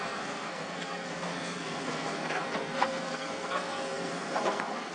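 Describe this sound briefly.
Diesel engines of excavators and a dump truck running steadily.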